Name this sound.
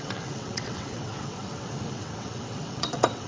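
cat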